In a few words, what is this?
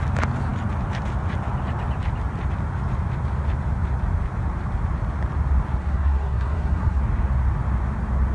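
footsteps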